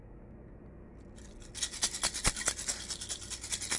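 Scratchy rubbing and clicking of fingers on a phone as it is handled and moved. It starts suddenly a little under two seconds in, with one sharp click about halfway, after a faint hum.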